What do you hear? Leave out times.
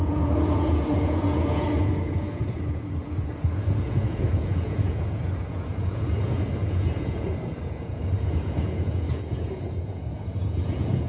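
Passenger coaches rolling past on the track with a steady low rumble.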